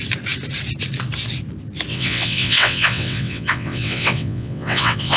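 Rustling and scratching from papers or a pen being handled at a desk close to the microphone, with short clicks and a sharper click near the end, over a low steady hum.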